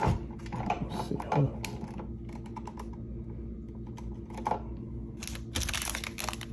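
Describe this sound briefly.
Trading cards and a foil O-Pee-Chee Platinum hockey card pack being handled: rapid papery clicks of cards being stacked and set down, with crinkling of the foil wrapper, in two busy spells with a quieter lull between.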